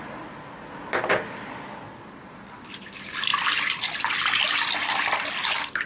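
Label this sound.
pouring water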